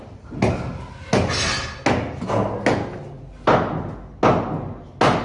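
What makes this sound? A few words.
hammer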